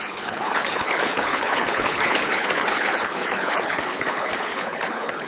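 Audience applauding, swelling up within the first second and then holding steady.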